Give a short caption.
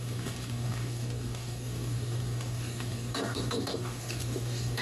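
Crab being stir-fried in a pan with salt seasoning: a steady sizzle over a constant low hum.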